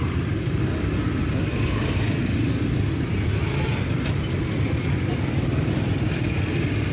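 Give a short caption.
Steady low rumble of street traffic, with a few faint clicks.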